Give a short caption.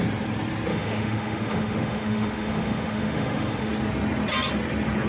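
Metal lathe running with a truck spindle spinning in the chuck.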